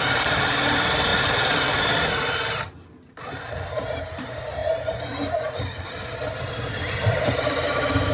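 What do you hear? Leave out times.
Electric drill spinning a hickory dowel through a rod-cutting die, the motor running as the die shaves the hard wood with a steady rasping scrape.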